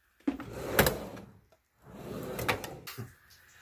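Sliding, rubbing handling noises, twice, each lasting a little over a second, with a sharp knock about a second in.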